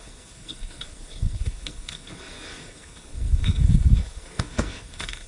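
Light clicks and taps of wires and plastic being handled at a microwave oven's relay and circuit board, scattered irregularly, with low handling thumps, the loudest a little past halfway.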